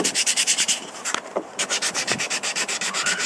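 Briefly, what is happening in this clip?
600-grit wet-or-dry abrasive paper rubbed by hand over a Corian handle.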